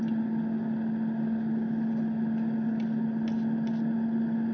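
A steady, even mechanical hum on one low tone, with a few faint light clicks from about three seconds in as mushroom pieces slide from a plastic colander into a frying pan.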